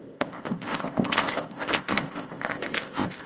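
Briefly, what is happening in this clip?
Foil trading-card booster-pack wrappers crinkling and rustling as the packs are handled and shuffled, with light clicks and taps. It comes in several bursts with short pauses between them.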